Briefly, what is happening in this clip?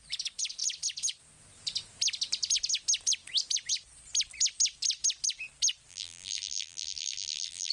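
Bar-winged prinia (ciblek) singing vigorously.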